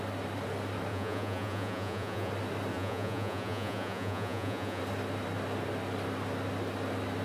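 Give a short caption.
A steady, unchanging mechanical hum with a low drone, a faint high whine and an even hiss, like a running electric fan or similar appliance.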